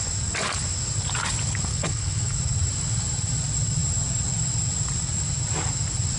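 Steady high-pitched drone of insects in the surrounding vegetation, with a few brief faint rustles or scuffs.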